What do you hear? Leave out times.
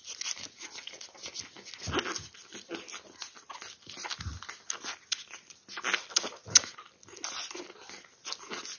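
Puppies suckling at their mother's teats: a faint, irregular run of small wet smacking and clicking sounds. Fur rustles right against the microphone.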